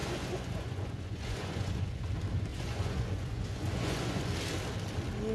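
Heavy rain drumming on a car's roof and windshield, heard from inside the cabin over a steady low road rumble. A louder swish from the windshield wipers comes about every second and a half, and a short tone sounds near the end.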